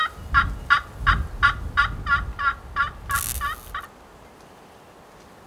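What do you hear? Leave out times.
Wild turkey calling.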